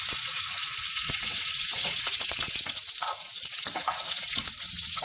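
Ghee sizzling as it melts in a hot nonstick frying pan, pushed around by a spatula, with a steady hiss and scattered clicks and pops, one sharper click about four seconds in.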